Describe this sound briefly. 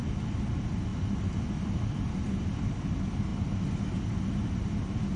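Steady low rumble of a Boeing 787 Dreamliner's engines and airflow, heard from inside the passenger cabin as the airliner climbs after takeoff.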